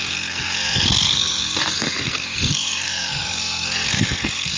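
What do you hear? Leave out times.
Small petrol engine of a motorised backpack sprayer running steadily at a constant speed, with a broad hiss of air and spray.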